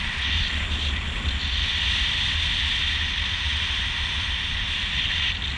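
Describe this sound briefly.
Wind rushing over the microphone of a camera carried in flight under a speedflying miniwing: a steady low buffeting rumble with a hiss.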